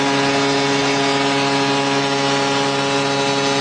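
Arena goal horn sounding one long, steady low tone over a cheering, clapping crowd, marking a home-team goal.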